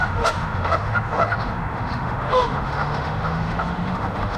Pikes Peak Greenway Trail, Colorado Springs, CO, USA - GeeseMemorialValleyPark27April2018
A flock of geese honking and fighting on a pond
26 April 2018